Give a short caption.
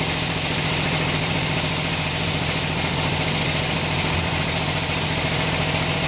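Vertical form-fill-seal packaging machine running steadily: a constant machine hum under a high, even hiss.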